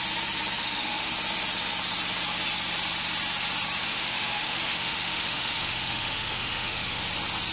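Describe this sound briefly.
Band sawmill running steadily, belt-driven by a stationary engine.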